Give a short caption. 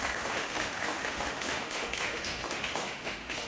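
Concert audience applauding.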